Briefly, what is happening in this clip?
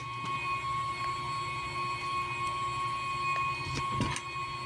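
A small electric motor running steadily with a high, even whine over a low hum. A few sharp light clicks and taps come from the soldering iron and solder wick working over the circuit board.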